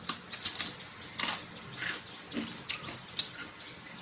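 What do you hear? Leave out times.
A crisp, hollow pani puri (fuchka) shell being bitten and chewed.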